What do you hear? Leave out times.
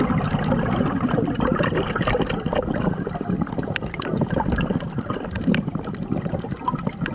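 Scuba regulator exhaust bubbles gurgling underwater in several long bursts, with quieter breaks between them.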